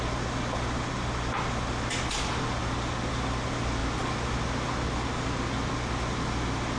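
Steady hum of a commercial kitchen's exhaust hood and ventilation fans, with a few sharp knocks around one and a half seconds in, the loudest a single clack like a utensil set down on the counter.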